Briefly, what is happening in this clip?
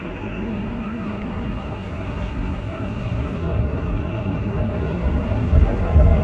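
A Seoul Subway Line 4 electric train pulling out of the station.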